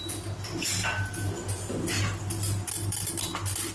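A metal spoon clinking and scraping against a stainless-steel bowl while thick batter is stirred. There are a few separate clinks at first, then a quick run of clinks over the last second or so.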